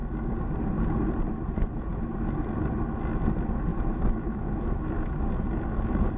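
Steady wind rumble on a bike-mounted camera's microphone, mixed with the engine and tyres of a double-decker bus running close alongside. A few small ticks rise above it.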